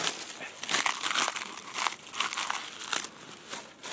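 Dry birch bark crinkling and rustling in irregular bursts as it is handled and stuffed into a small twig stove as fire-starting tinder.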